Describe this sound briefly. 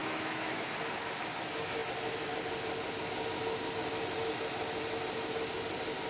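Timesaver Speedbelt wide belt sander with a 20 hp motor, its sanding head and conveyor feed belt running with a loud, steady whir and hum.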